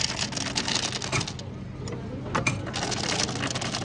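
Ice from a restaurant ice dispenser clattering into a drinking glass: a rapid rattle of many small impacts in two runs, the second starting about two and a half seconds in.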